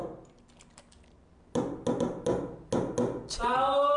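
A run of sharp clicks and taps from a small plastic e-liquid bottle being handled and shaken. About three seconds in, a man starts a long, loud held note, sung rather than spoken, which is the loudest sound here.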